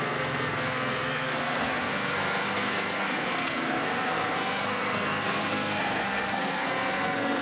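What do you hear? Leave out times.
Snowmobile engine running under way.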